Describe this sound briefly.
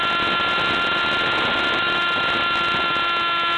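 Brushless electric motor and propeller of a Dynam Hawk Sky RC plane whining steadily under power, with a hiss, its pitch drifting slightly lower.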